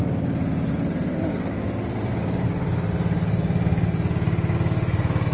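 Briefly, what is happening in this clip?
Water tanker truck's engine running close by.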